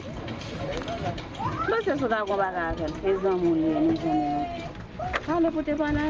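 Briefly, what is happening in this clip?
A woman talking in Haitian Creole, with short pauses, over steady low outdoor background noise.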